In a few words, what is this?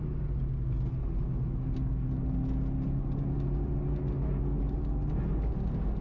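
car engine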